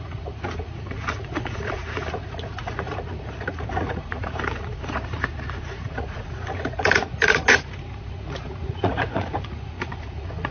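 Plastic toy garbage truck being handled: small clicks and rattles of its plastic loader arm and parts, with three sharp clacks about six and a half seconds in and two more near the end, over a steady low hum.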